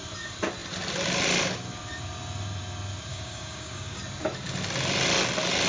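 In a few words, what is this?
sewing machine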